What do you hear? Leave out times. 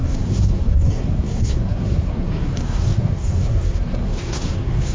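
Damp sand crumbled between fingers and sifted back into a tub of sand.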